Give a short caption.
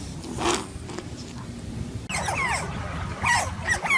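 Small otters chirping.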